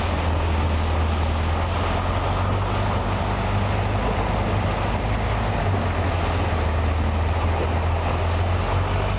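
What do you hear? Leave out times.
Long-tail boat engine running steadily under way, a loud low drone whose pitch shifts a little now and then, with a steady rushing hiss over it.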